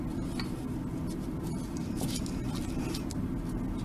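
A steady low background hum with a few small clicks and ticks of LED legs and the soldering iron being handled, one sharper click about two seconds in.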